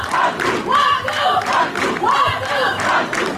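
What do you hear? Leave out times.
Military recruits' drill: several long shouted calls.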